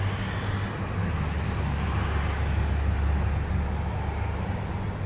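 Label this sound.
background rumble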